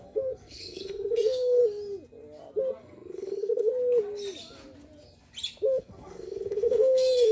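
Male Barbary dove (ringneck dove) giving its perch-coo three times. Each phrase is a short note followed by a long, rolling coo that rises and then falls away. Small birds chirp high in the background.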